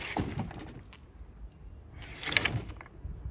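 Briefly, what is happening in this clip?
Irregular knocks and clatter.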